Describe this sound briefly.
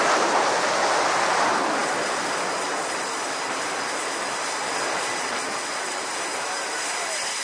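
Jet aircraft engine noise on an aircraft carrier's flight deck.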